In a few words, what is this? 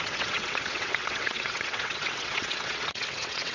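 boiling stew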